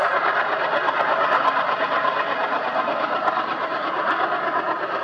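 Two WDM-3A ALCo diesel locomotives, double-headed, hauling a passenger train: their 16-cylinder ALCo 251 engines running hard together with the train's rolling noise, a steady, unbroken sound.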